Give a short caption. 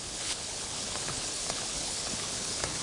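Steady hiss of background ambience with a few faint, short clicks.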